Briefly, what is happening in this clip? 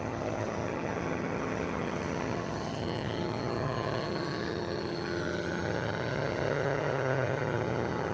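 Paramotor engine and propeller of a powered paraglider droning overhead, its pitch sliding slowly up and down as the craft passes.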